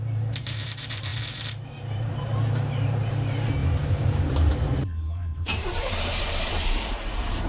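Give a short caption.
Chevy Silverado 1500's exhaust at the tailpipe, the engine idling steadily, running with a newly installed catalytic converter.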